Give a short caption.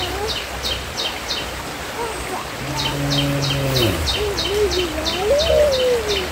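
Outdoor ambience.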